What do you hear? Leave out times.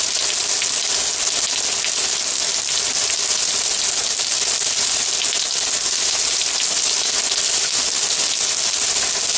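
Heavy wet snow falling: a steady fine hiss with many tiny irregular ticks of flakes striking surfaces.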